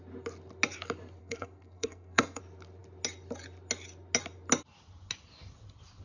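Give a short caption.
Metal spoon stirring thick pancake batter in a glass bowl, with quick, irregular clinks and scrapes against the glass.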